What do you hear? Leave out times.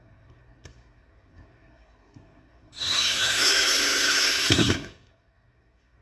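Power screwdriver driving screws into a plastic tool housing.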